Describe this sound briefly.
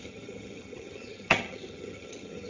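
Grated coconut being scraped by hand from a plastic plate into a steel mixer-grinder jar.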